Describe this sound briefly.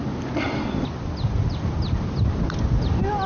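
Birds chirping in short, thin, falling notes, repeated again and again, over a low outdoor background. A single light tap of a putter striking a golf ball.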